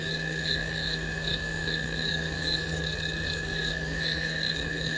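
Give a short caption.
Night chorus of crickets and other insects.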